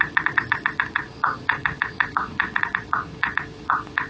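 Smartphone touchscreen keyboard clicks as a text message is typed with both thumbs: quick, irregular taps, about six a second with short pauses, over a faint steady low hum. The tapping stops shortly before the end.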